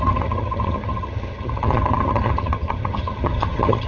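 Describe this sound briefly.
Takeuchi TB235 mini excavator's diesel engine running steadily, heard from inside the cab, with a fast, dense rattle as the operator works the arm.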